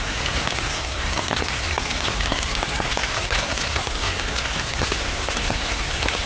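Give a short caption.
Gentle rain falling steadily, with many individual drops ticking close by over an even hiss.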